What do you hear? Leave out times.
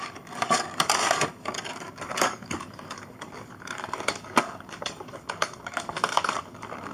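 Clear plastic blister packaging crinkling while small plastic and metal Beyblade parts are handled, with scattered sharp clicks and taps and several longer stretches of crinkling.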